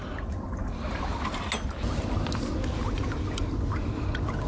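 Steady low wind rumble on the microphone, with scattered light clicks and one sharper click a little under two seconds in as gear and the bagged duck are handled in the blind.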